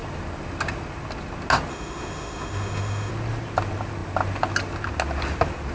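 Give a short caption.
Scattered light clicks and taps of hands handling wires and plastic battery holders in the underside compartment of a homemade breadboard station.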